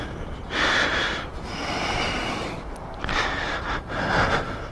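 A person breathing close to a helmet-mounted microphone: hissy breaths coming about once a second, with a couple of light clicks about three seconds in.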